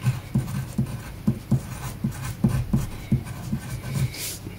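Pencil writing on paper: a faint run of short strokes as letters are formed.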